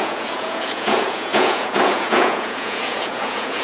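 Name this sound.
abrasive pad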